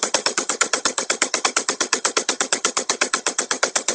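Russian PM1910 Maxim machine gun, chambered in 7.62x54R, firing one long continuous burst at about eight or nine shots a second.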